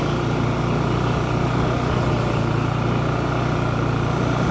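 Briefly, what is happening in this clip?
Motorcycle engine running steadily while riding through city traffic.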